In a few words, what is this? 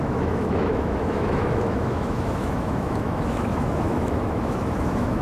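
river and traffic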